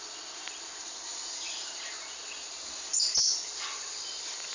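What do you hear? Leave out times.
Steady high-pitched chorus of insects such as crickets, broken by three short bird chirps.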